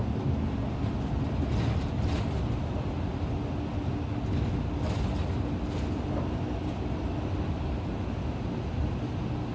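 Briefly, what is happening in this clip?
Inside an Isuzu KL-LV280N1 diesel city bus under way: steady engine drone and road noise, with a few brief rattles from the cabin.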